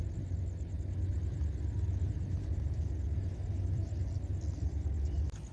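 Steady low rumble with no clear pitch, easing a little near the end. A faint, fast, even pulsing sounds high above it.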